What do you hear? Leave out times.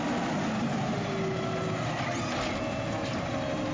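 Natural-gas engine of an Autocar ACX garbage truck running and revving while the McNeilus Zero Radius side-loader's hydraulic arm works, its whine rising and falling as it lifts, dumps and lowers carts.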